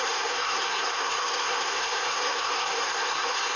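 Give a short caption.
Cine film projector running: a steady mechanical whirr from its motor and film transport.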